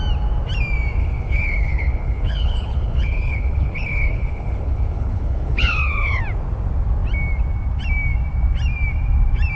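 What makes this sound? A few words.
common buzzard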